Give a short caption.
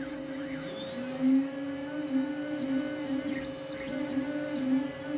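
Creality Ender 5 Plus 3D printer running, its stepper motors whining in pitches that rise and fall again and again as the print head speeds up and slows down, over a steady hum and a wavering lower drone.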